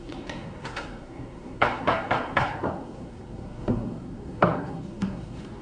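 Sharp wooden knocks and clatter at a door: a few light clicks, then four quick loud knocks a little over a second in, and two more single knocks later.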